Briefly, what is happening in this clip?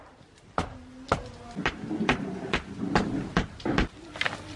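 A hatchet used as a hammer knocking a wooden board into place: two knocks, a short pause.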